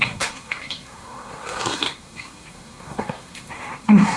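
Tea sipped from a mug close to the microphone: soft sips with quiet mouth clicks and swallows, and a louder mouth sound about four seconds in.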